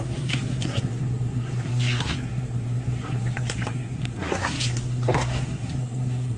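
Bare feet squelching and splashing through shallow muddy water, a scatter of separate steps and splashes over a steady low hum.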